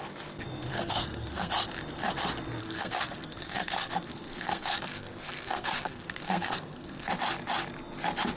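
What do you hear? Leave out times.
Kitchen knife chopping green onions on a wooden cutting board.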